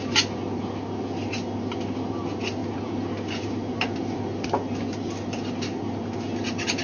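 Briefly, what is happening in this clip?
Boning knife clicking and scraping against bone as a lamb shoulder is taken off the bone: irregular sharp clicks.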